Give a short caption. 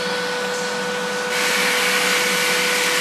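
Steady factory machine noise: a constant hum with a thin whine over a rushing hiss.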